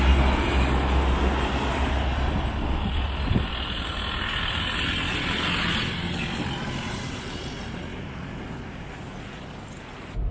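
A truck passing close by, its engine and tyre noise loud at first and fading steadily as it drives away over about ten seconds, with one brief knock about three and a half seconds in. Near the end the sound switches abruptly to the low, steady rumble of a moving car heard from inside the cabin.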